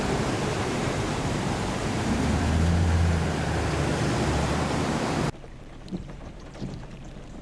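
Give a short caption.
School buses and cars driving through deep floodwater: a steady rush of water spray with low engine hum underneath.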